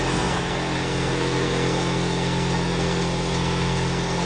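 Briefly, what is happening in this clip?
Off-road race vehicle engines idling steadily.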